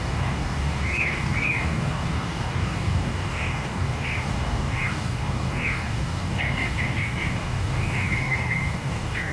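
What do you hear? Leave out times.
Small birds chirping outdoors, a long string of short high notes with a few quick trills, over a steady low background rumble. A few light clicks come from the headlight being handled.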